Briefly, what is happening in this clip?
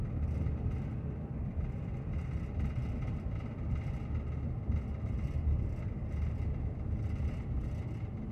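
A car driving, heard from inside the cabin: a steady low rumble of engine and tyres on the road.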